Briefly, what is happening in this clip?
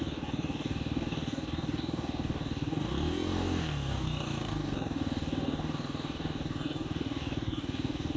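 2019 KTM 350 EXC-F's single-cylinder four-stroke engine running at low revs while the bike crawls over rocks.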